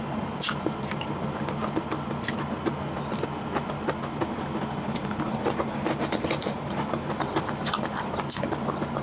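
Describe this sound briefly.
Close-miked chewing and mouth sounds of a person eating grilled fish and rice by hand, with many small wet clicks and smacks scattered throughout. A faint steady hum runs underneath.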